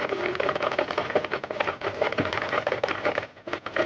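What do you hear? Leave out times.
A wire whisk stirring a milky durian-and-milk pudding mixture in a bowl to dissolve the sugar. The wires make rapid, irregular clicks and scrapes against the bowl, with the liquid swishing.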